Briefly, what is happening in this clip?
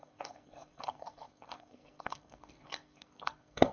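A person chewing and biting mouthfuls of puri soaked in chicken curry, eaten by hand: a continuous run of short smacks and clicks from the mouth, with louder bites now and then.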